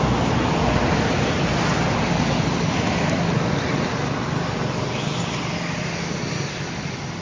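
Steady low rumble and hiss of outdoor background noise, easing off slightly toward the end.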